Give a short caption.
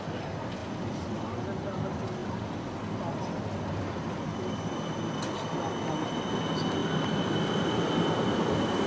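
Electric city tram running along street rails and passing close by.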